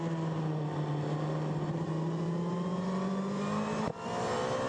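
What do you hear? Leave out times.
Sport motorcycle's engine heard from onboard at track speed.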